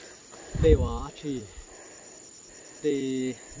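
Steady, high-pitched drone of forest insects, unbroken throughout.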